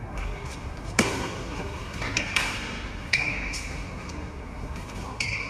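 Badminton rally: rackets strike the shuttlecock in sharp smacks every one to two seconds. Two of the hits are followed by a short high squeak, from shoes sliding on the court floor.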